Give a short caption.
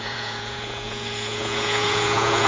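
OXY 4 RC electric helicopter with a brushless Scorpion motor, running.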